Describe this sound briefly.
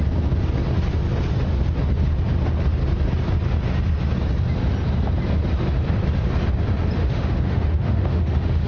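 Freight cars of a long mixed freight train (covered hoppers, a boxcar and tank cars) rolling past at close range: a steady heavy rumble of steel wheels on rail with irregular clicks and clanks.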